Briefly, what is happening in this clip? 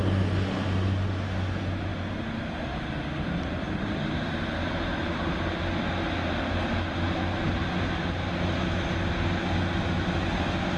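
Class 150 Sprinter diesel multiple unit running and pulling away from the platform.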